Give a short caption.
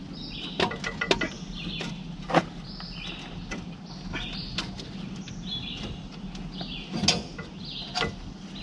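Scattered sharp metallic clicks and knocks as steel transmission cooler lines are worked loose and pulled out from under the front of a truck.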